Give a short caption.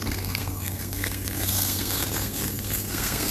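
Soft rustling and crinkling of hands working soil around a tree seedling in its plastic nursery bag, over a steady low background hum.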